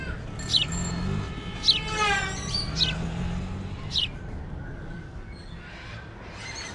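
Birds chirping: short, sharp calls falling in pitch, about one a second, with a few lower falling calls among them, growing fainter in the last few seconds.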